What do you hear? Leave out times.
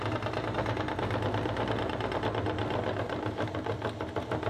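Motor-driven meat grinder with a red flywheel running and crushing hard candy, a loud, dense crunching rattle.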